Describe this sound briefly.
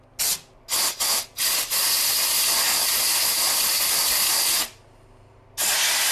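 Compressed air from an air hose blowing out grime around the spark plugs. It starts as a quick run of short puffs.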